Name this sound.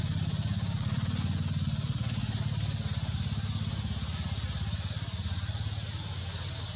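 vehicle engine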